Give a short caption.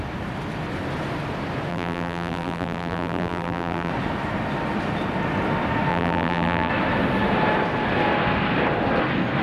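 Boeing 787-9 jet engines at takeoff thrust on climb-out.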